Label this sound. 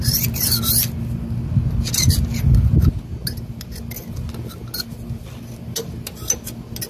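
metal scraping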